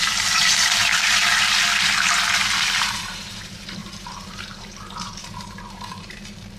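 Water poured into a pan of hot ghee, hissing and sizzling loudly for about three seconds, then dying down to a faint crackle.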